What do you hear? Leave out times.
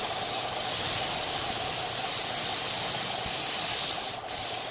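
Sandpaper hissing against a wooden vase spinning on a wood lathe, with the lathe's electric motor humming steadily underneath. The hiss wavers in loudness and briefly drops out a number of times.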